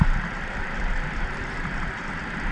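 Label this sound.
wind noise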